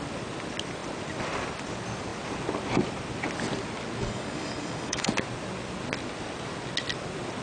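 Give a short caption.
Small plastic and metal parts of a Knight Virgo Beyblade clicking and tapping against each other as they are fitted together by hand: scattered light clicks.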